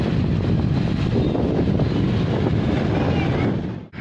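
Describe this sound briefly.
Motorcycle engine running with wind buffeting the microphone as it rides along, a steady low noise.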